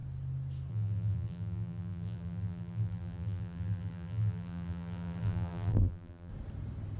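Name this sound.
vehicle engine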